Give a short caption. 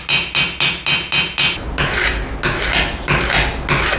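Hand file scraping across the metal tip of a wooden-handled pressure flaker to shape it.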